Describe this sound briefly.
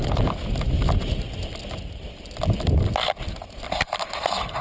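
Steady wind rush buffeting the camera microphone as a paraglider glides down.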